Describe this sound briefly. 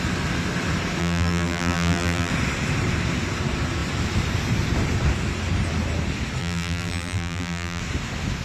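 Road, wind and engine noise from a moving car driving along a highway, heard from inside at an open window.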